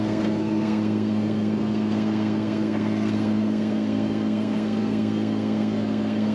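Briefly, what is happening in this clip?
Boat engine running steadily at cruising speed, a constant loud drone that does not change, with a few sharp clacks of scallop shells being handled.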